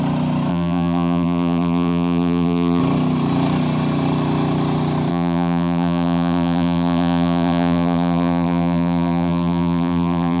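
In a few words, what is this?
power tiller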